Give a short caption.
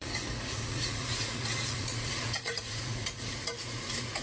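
Metal spoon stirring green seasoning paste in hot oil in a stainless steel pot, with frequent light ticks and scrapes of the spoon on the pot over a steady sizzle.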